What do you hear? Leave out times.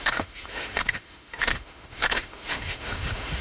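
A garden digging fork worked into straw mulch and soil: about ten sharp, irregular clicks and scrapes from the tines, with a low rustle of straw between them.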